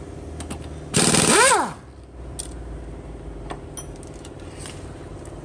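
An impact wrench fires once, about a second in, in a short loud burst whose motor pitch rises and falls within under a second. Beneath it a machine hums steadily, with a few faint clicks later on.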